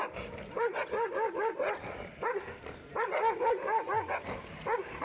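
Stray street dog barking in quick runs of several barks, broken by short pauses, as it squares off against another dog: a stray's warning at a dog on its patch.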